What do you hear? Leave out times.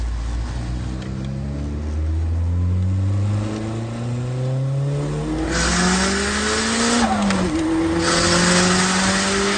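Toyota Celica GT4 ST205's turbocharged 2.0-litre four-cylinder heard from inside the cabin under hard acceleration.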